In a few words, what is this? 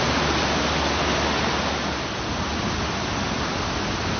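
stream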